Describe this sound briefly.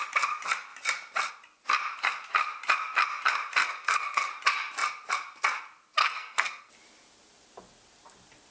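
Wooden pepper mill grinding black pepper.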